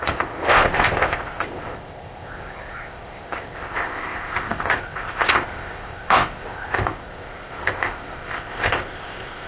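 VHS cassette being inserted into an open Sanyo FWZV475F VCR/DVD combo deck, the loading mechanism drawing it in: a series of sharp mechanical clicks and clunks from the cassette carriage and gears, the loudest about two-thirds of the way through. A faint steady tone comes in near the end.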